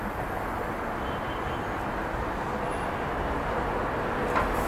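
Steady outdoor background noise: an even low rumble and hiss with no distinct events.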